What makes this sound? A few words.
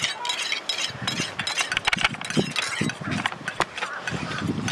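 ambient noise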